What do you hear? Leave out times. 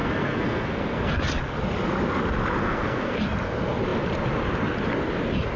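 Whitewater rapids rushing and splashing around a kayak, with water and wind buffeting the microphone. A scattering of sharp knocks and splashes breaks through the steady rush.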